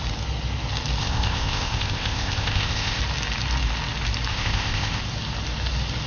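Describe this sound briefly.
Churro dough deep-frying in hot oil in a small pot, a steady sizzle and crackle over a low steady hum.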